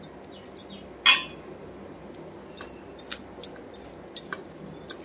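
A metal spoon clinking and knocking against the pot while cooked beetroot is stirred into rice. There is one sharper knock about a second in, then scattered lighter clicks.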